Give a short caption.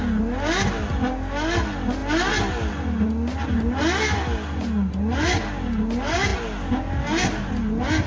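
Car engine being revved over and over.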